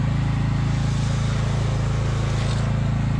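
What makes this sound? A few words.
engine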